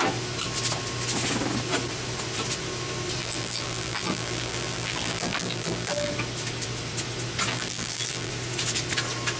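Metal clanks and knocks of tools, jack and parts being handled while a jeep is jacked up and its wheels removed, scattered irregularly over a steady low hum. Near the end comes a quick run of short squeaky chirps.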